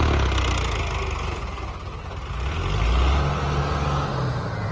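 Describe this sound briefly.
Hindustan 60 tractor's engine revving up and down as the tractor spins in tight circles.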